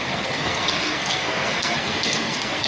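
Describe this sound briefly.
Moderate monsoon rain falling steadily as an even hiss.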